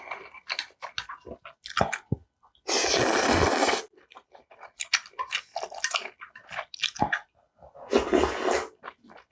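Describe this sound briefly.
Close-miked slurping of kalguksu noodles and broth.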